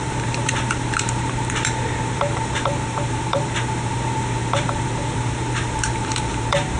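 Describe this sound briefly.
Scattered small clicks and taps of a toy tram model being turned over in the hands, over a steady hum.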